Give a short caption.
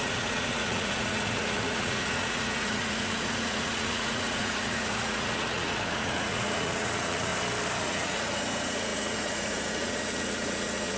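John Deere 4045 four-cylinder turbo-diesel of a 58 kW generator set running steadily at constant governed speed, with the enclosure doors open. It gives an even, unchanging drone.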